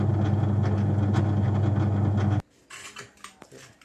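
LG top-loading washing machine's drive motor running with a loud, steady hum, cutting off suddenly about two and a half seconds in. The motor runs but the tub will not spin, which the technician puts down to a worn-out gear set.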